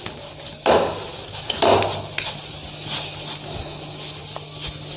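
Kitchenware knocked against a granite countertop as a bowl of dough is handled: two sharp knocks about a second apart, then a lighter one, over a faint steady high hiss.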